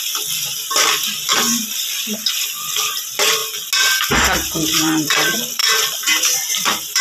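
Metal spoon stirring thick chicken curry in a metal pot, with irregular scraping and clinking against the pot's sides and bottom, as masala is mixed through. A dull thump comes about four and a half seconds in.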